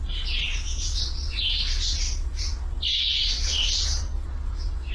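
High chirping, like birds twittering, coming in repeated clusters about a second long, the loudest about three seconds in, over a steady low hum.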